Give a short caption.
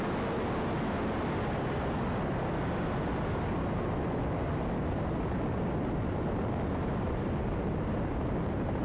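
Motorcycle riding at steady speed: a constant rush of wind and road noise over the 2009 Honda CBR600RR's inline-four engine note.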